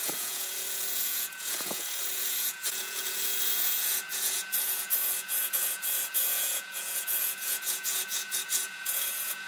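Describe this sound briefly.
A turning tool cutting a spinning wooden blank on a lathe: a continuous rough scraping and shaving noise broken by frequent small ticks.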